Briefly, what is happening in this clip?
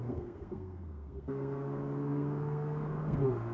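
Mercedes-AMG GLC 43's 3.0-litre biturbo V6 pulling under acceleration, its note slowly rising in pitch.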